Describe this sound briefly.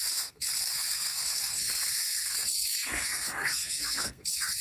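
Loud, steady hissing noise, broken by three brief dropouts.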